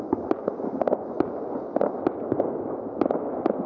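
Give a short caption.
Many fireworks rockets and firecrackers going off at once: a continuous crackling din of overlapping bangs.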